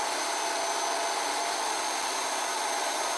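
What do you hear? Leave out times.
Bench drill press running a tubular bit that grinds a hole through a glass bottle: a steady gritty grinding over the motor's hum and a high whine.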